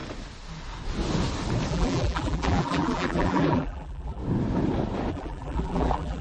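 Wind rushing over an action-camera microphone, together with the hiss and scrape of a board sliding and carving through snow at speed. The noise swells and eases with the turns and dips briefly just past halfway.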